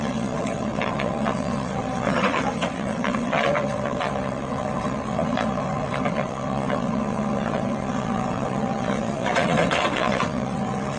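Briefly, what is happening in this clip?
JCB 3DX backhoe loader's diesel engine running steadily as it works its loader and backhoe hydraulics.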